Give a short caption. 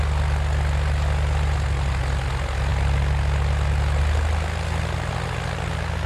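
High-wing single-engine propeller plane running on the ground, a steady engine drone whose pitch shifts several times as the engine speed changes, with a loud rushing propeller noise over it.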